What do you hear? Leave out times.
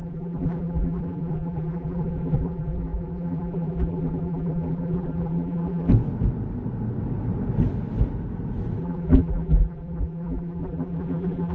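Inside a Tesla electric car driving slowly: a steady low tyre and road rumble with no engine note. A few short sharp knocks stand out.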